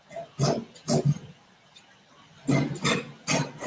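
A series of short, breathy sniffs, about seven, several coming in quick pairs.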